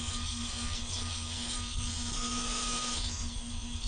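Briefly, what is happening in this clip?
Revlon One-Step hot-air brush (hair dryer and volumizer) running steadily: a motor hum with a steady whine and the hiss of blowing air as it is drawn through the hair.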